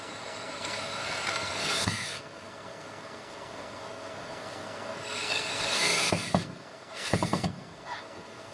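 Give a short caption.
Cordless drill drilling down through foam into the wooden bed of a CNC table.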